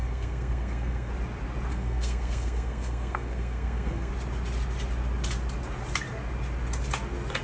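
Steady low hum with a few faint, scattered clicks, mostly in the second half.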